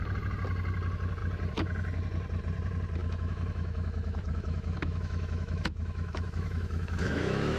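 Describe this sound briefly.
Can-Am Renegade XMR 1000 ATV's V-twin engine running under throttle, its pitch rising and falling as it revs.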